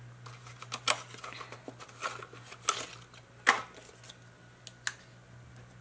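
Plastic pack of foam adhesive dots being handled and dots peeled from their backing: scattered small crackles and clicks with soft rustling, one sharper click a little after halfway.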